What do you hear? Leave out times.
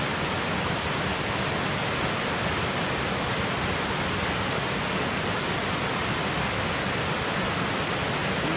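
Steady rushing of a tall waterfall plunging into a gorge, an even wash of falling water.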